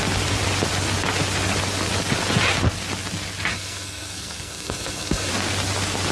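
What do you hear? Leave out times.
Steady hiss and low hum of a worn 1930s optical film soundtrack, with scattered sharp clicks and crackles at irregular intervals.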